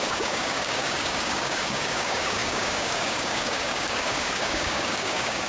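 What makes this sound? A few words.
water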